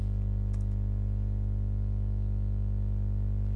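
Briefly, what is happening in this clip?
Steady, loud electrical hum with a buzzy stack of overtones, with a couple of faint computer-keyboard clicks as text is typed.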